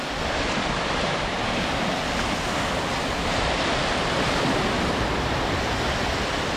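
Ocean surf making a steady rush, with wind buffeting the microphone.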